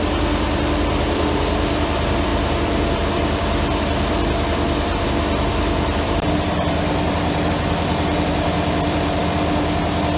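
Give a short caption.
GR 650 UC rubber band granulator running: a loud, steady machine din under a constant hum.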